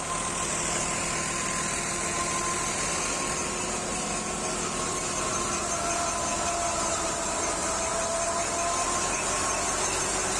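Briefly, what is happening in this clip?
A New Holland Ghazi diesel tractor runs steadily under load, belt-driving a wheat thresher whose spinning drum and pulleys add a steady whine and churning rattle as wheat is fed in.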